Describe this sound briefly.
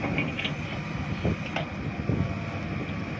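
Case 770 FX backhoe loader's diesel engine running under working load as the backhoe arm dumps and digs soil.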